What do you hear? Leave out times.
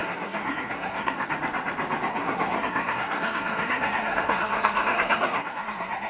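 BR Standard steam locomotive hauling coaches as it approaches.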